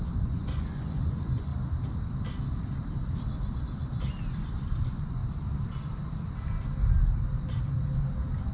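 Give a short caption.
Steady high-pitched insect trill over a low rumble.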